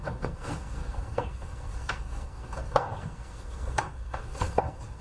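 Plastic parts of a roll-out laying nest being handled and fitted together: irregular hollow plastic clicks and knocks, with some rubbing and scraping.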